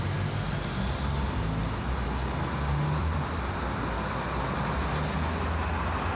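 Steady low rumble of city traffic, with the low drone of an engine running nearby.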